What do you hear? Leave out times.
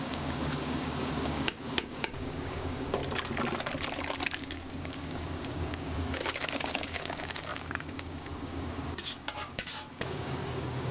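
Wok cooking on a commercial gas burner: the burner's steady low roar, a ladle stirring and scraping in the wok, and food frying in it. The sound changes abruptly several times as different stretches follow one another.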